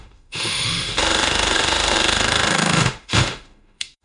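Cordless drill with a step bit boring through a steel bracket plate, opening a hole to 3/8 inch for an M6 rivet nut. It runs steadily from about half a second in and stops about three seconds in, followed by one short burst.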